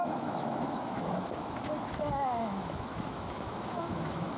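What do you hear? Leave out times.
A horse trotting on a sand arena surface, its hooves making soft, dull hoofbeats, with a voice in the background.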